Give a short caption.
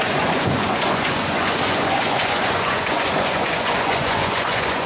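Heavy rain and hail pelting down: a dense, steady hiss of rain with many sharp clicks of hailstones striking surfaces.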